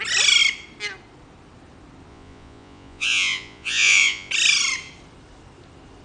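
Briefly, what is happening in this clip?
Alexandrine parakeet squawking loudly in two bouts.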